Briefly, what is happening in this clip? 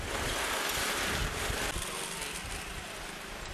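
Motor scooter engine running while riding through street traffic.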